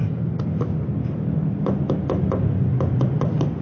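Fingers tapping the spiky husk of a Monthong durian, about a dozen light, irregular taps, most of them through the middle: the 'puk-puk-puk' that marks the fruit as ripe and soft inside.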